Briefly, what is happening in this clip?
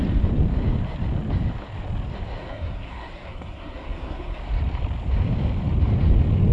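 Wind rushing over the microphone of a rider's onboard camera during a mountain bike race.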